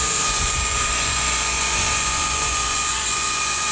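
Small electric motor and propeller of an LED flying orb ball toy running at full speed, a steady high-pitched whine.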